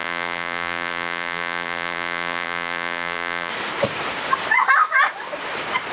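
Steady rushing noise, with a short cluster of high-pitched cries about five seconds in.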